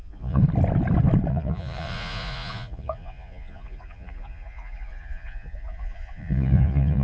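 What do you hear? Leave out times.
A scuba diver breathing through a regulator underwater: about five breaths, each a loud low rumble of exhaled bubbles together with a short hiss from the regulator, with quieter steady water noise between them.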